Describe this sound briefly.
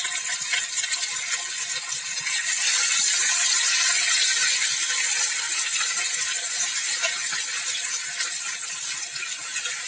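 Turmeric-and-chilli-marinated rohu fish pieces sizzling as they shallow-fry in hot oil in a kadai.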